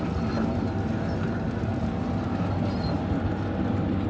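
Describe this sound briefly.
JL-B600 automatic pillow-type packing and shrink-film wrapping machine running: a steady mechanical clatter of rapid clicking and rattling, with a faint steady hum underneath.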